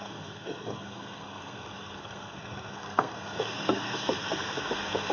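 Onion-tomato masala sizzling in a kadai, a low steady hiss at first. About two and a half seconds in, a wooden spatula starts stirring and scraping the pan with a sharp knock and then a run of short clicks, and the sizzle grows louder.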